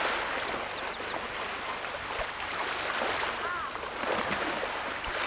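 Lake water splashing and lapping around people wading: a rushing noise that swells and fades every couple of seconds.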